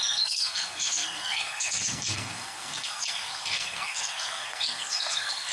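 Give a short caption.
A flock of budgerigars chattering and warbling without pause, a dense mix of quick high chirps and trills from many birds at once.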